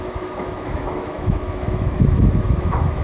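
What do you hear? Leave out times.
Steady hum of a motorised bioclimatic pergola's louver drive.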